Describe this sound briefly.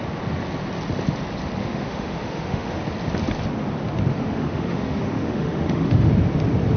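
Steady rushing outdoor noise on a camcorder microphone.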